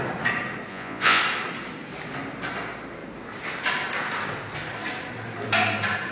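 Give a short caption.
Classroom bustle: scattered knocks and rustles of students shifting at desks and handling bags and coats.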